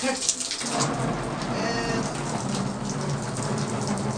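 Water running from a bathtub faucet and splashing into the tub and onto a screen-printing screen, rinsing out the uncured photo emulsion. The steady running and splashing starts about a second in.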